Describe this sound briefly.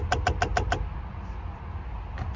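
Car horns of several different cars, including a Honda, a Scion and a Toyota, honked one after another.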